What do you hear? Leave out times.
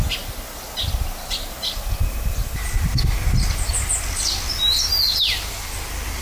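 Small birds chirping and calling.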